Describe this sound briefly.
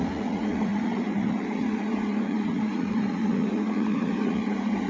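Tracked excavator's diesel engine running with a steady, even hum.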